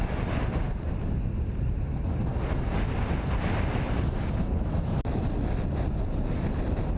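Steady, loud wind noise buffeting the microphone of a camera riding on a recumbent bicycle at racing speed. It cuts out for an instant about five seconds in.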